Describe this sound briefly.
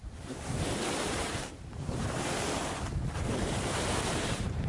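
Skis hissing over groomed snow with wind rushing across the camera microphone.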